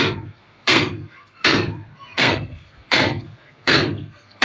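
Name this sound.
knocks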